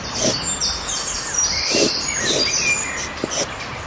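Charcoal pencil sketching on card: a row of short, scratchy strokes, about two a second, with a few faint, high chirping tones in the middle stretch.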